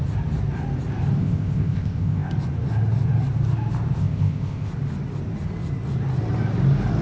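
Graphite pencil scratching on paper while sketching a figure's outline, over a steady low hum.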